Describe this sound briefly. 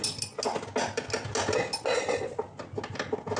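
Irregular metallic clinks and clatter: many quick knocks, close together.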